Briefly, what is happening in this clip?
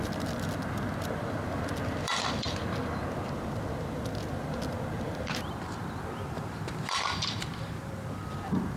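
Fastpitch softball bat hitting pitched softballs in batting practice.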